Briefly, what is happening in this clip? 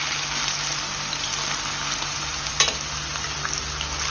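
Potato wedges deep-frying in vegetable oil in a stainless steel pot: a loud, steady sizzle that swells now and then.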